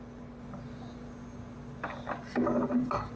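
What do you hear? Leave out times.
Scattered metal clicks and clinks from a ratchet and star socket on a driveshaft coupler bolt.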